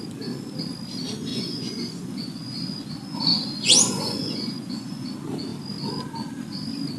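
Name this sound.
insect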